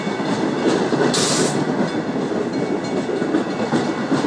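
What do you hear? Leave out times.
Long Island Rail Road diesel train's horn sounding a series of blasts as it approaches.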